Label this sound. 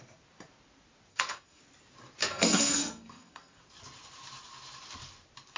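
stirring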